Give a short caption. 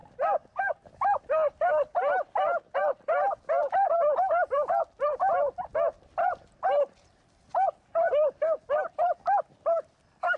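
Beagles baying in rapid, overlapping barks while running a rabbit on its scent trail.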